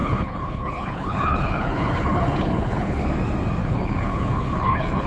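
A steel floorless roller coaster train runs on its track with a steady low rumble, mixed with the engine of a passing bus. Riders' screams rise and fall over it several times.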